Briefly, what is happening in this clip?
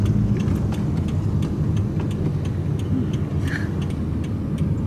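Steady low rumble of a car heard inside its cabin.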